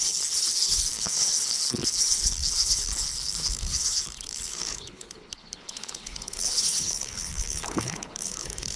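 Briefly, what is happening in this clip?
Outdoor sound while a hooked char is played and landed on ultralight spinning tackle.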